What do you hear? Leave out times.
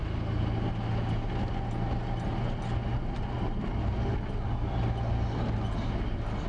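Engine and tyre noise of a car driving through town streets, a steady low rumble.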